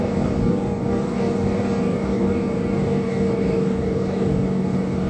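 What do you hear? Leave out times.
A 2002 NABI 40-LFW transit bus running, its cooling fan whining steadily and loudly over a faint Detroit Diesel Series 50 engine.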